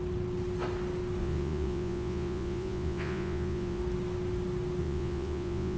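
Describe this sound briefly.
A steady pure tone at one unchanging mid pitch over a low room rumble, with a few faint clicks and taps.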